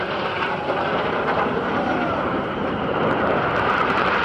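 Loud, steady rushing jet noise as a formation of Red Arrows BAE Hawk jets passes by.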